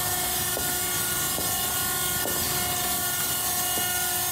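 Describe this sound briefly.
Steady machine hum made of several high tones held at a constant pitch over a low hiss.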